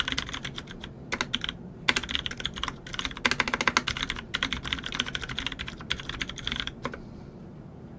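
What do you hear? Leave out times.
Fast typing on a TGR Alice ergonomic mechanical keyboard with a brass plate, 63.5 g Ergo Clear tactile switches (lubed and filmed) and GMK 9009 keycaps: a dense, steady stream of key clacks.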